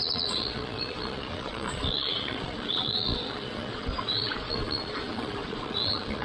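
Small songbirds chirping in woodland: a quick high trill at the start, then short high calls roughly once a second.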